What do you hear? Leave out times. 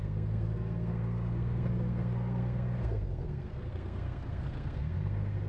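Engine of the mustering vehicle that carries the camera, running steadily while it drives across the paddock.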